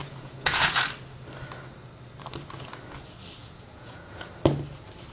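Quilted fabric and vinyl bag layers rustling briefly as they are handled and smoothed, with a few faint ticks and one sharp click near the end, over a low steady hum.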